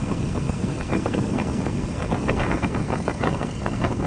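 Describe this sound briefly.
Indian Scout Bobber V-twin riding sound picked up by the dash cam's microphone.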